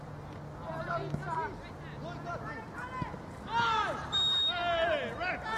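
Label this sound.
crowd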